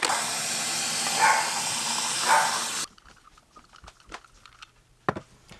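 A refrigerator door dispenser dropping ice into a glass mason jar, a steady rush with a couple of louder clatters, which stops abruptly about two and a half seconds in. Faint clicks and knocks of the jar being handled follow.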